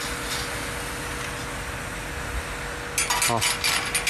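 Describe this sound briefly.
Bottle washing machine with a steady hum.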